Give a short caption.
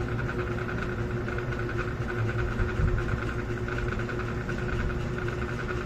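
Steady room hum and hiss, with a few soft low thumps scattered through it.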